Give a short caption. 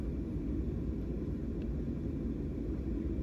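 Cabin noise inside a Boeing 737-700 taxiing after landing: the CFM56-7B engines at idle and the airflow heard through the fuselage as a steady low rumble, with a faint high whine.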